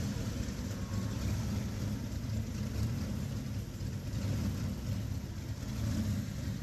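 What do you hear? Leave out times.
Engines of several vintage pre-war racing cars running at idle together: a steady low rumble.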